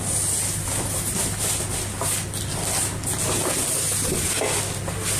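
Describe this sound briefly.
Polystyrene foam packing and cardboard box rustling and scraping as a tightly fitted item is worked out of its foam insert.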